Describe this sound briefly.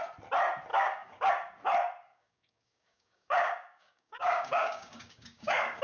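Cavalier King Charles spaniel barking in rapid volleys of sharp barks.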